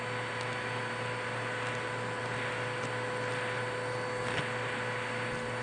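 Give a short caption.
Bissell vacuum cleaner switched on.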